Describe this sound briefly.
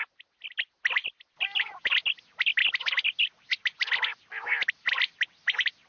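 Common quail calling.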